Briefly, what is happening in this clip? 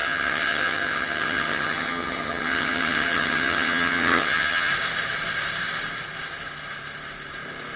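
Dirt bike engine running under throttle.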